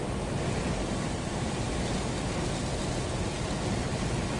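Steady noise inside a car driving in rain: tyres hissing on the wet road over the engine and road noise, heaviest in the low end.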